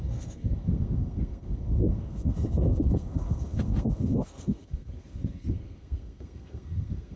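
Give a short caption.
Gusty wind rumbling on the microphone by a pond.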